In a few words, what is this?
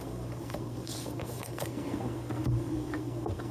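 trading cards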